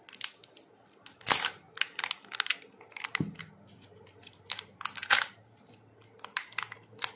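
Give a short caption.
Hands handling Kinder Joy plastic packaging: irregular sharp clicks and crinkling as the orange toy capsule is worked open.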